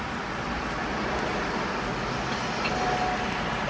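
Steady low rumble and hiss of a car's interior, with a faint short tone about three seconds in.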